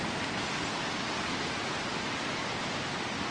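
Steady rushing noise of strong wind, even and without distinct gusts.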